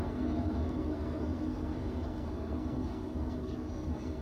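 BNSF intermodal freight train rolling past: a steady low rumble of wheels on rail, easing off slightly.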